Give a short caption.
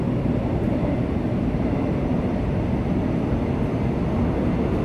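Interior running noise of a Suin-Bundang Line subway train in a tunnel: a steady rumble of wheels on rail and car noise.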